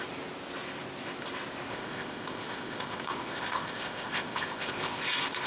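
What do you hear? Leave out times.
Copy paper being folded and creased by hand.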